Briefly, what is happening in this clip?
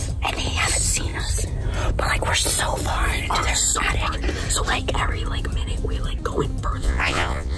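People whispering in hushed voices, on and off throughout, over a steady low rumble.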